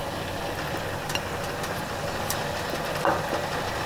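Potato and onion chunks being placed by hand into a pot of curry: a few faint taps and one sharper knock about three seconds in, over a steady low hum.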